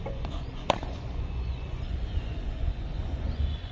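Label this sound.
cricket bat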